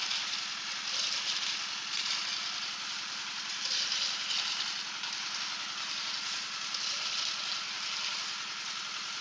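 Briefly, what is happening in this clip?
Small engine running steadily, the drive motor of a concrete mixer.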